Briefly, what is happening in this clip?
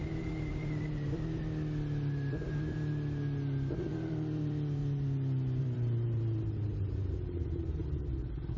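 Honda CB1000R's inline-four engine under way, heard from the rider's seat. The revs fall, climb and fall again as the bike accelerates and slows, with several abrupt steps in engine pitch as gears are changed on the bike's factory two-way quickshifter.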